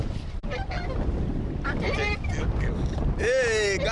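Wind buffeting the microphone as a small boat moves over the water. Partway through, a man's voice breaks in laughing and exclaiming, loudest near the end.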